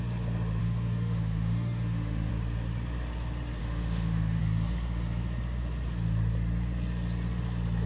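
An engine running steadily with a low hum, its note shifting briefly a few times.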